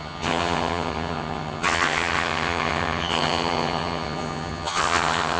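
Badminton rackets striking a shuttlecock during a rally, a sharp hit about every one to three seconds, each trailing off in a long echo.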